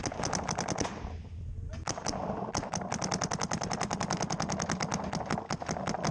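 Paintball marker firing rapidly: a quick string of shots, a pause of about a second, two single shots, then a steady stream of about ten shots a second.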